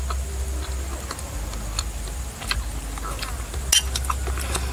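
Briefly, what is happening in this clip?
Scattered light clicks and clinks of utensils against crockery.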